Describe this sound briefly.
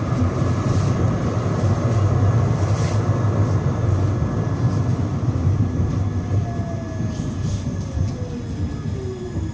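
Siemens Avenio low-floor tram heard from inside the passenger saloon while running, a steady rumble of wheels on rail with a constant faint high whine.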